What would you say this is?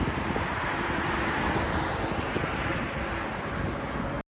Sound effects > Vehicles
Sun Dec 21 2025 (5)
highway, road